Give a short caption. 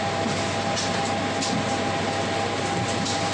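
Cabin noise inside an EN81 electric multiple unit on the move: a steady hum and hiss with a constant high whine. Scattered clicks and knocks break it.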